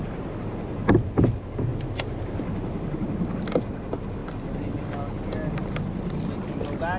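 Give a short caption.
Steady wind and water noise on a small fishing skiff.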